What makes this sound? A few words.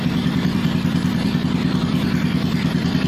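motorcycle engine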